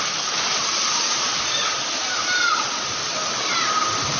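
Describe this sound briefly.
Small forest waterfall cascading over boulders: a steady, full rush of falling water close by.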